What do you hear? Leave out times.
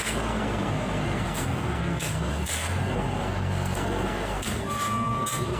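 Steel shovels scraping and knocking into a sand pile and on concrete, with wheelbarrows clattering, in irregular sharp strokes.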